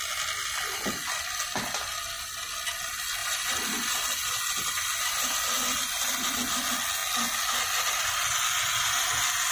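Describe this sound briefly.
Model train locomotive running on the track during a speed-measurement run.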